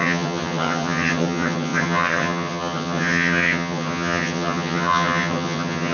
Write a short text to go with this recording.
Soundscape of birds in the stream by the TH Path